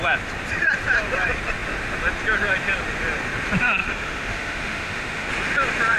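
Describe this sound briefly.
Whitewater rapids rushing steadily around an inflatable raft.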